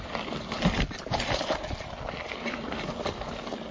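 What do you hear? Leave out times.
Mountain bike being ridden over a dirt and gravel trail, heard from a camera mounted on the rider: continuous rumble and rattle of tyres and frame over the ground, with sharp knocks from bumps now and then.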